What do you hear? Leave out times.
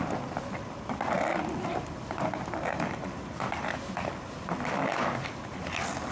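Inline skate wheels rolling on asphalt, with irregular clacks and scrapes as the skates take short, unsteady strides.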